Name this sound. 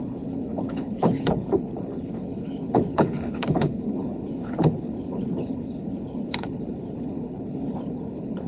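camera mount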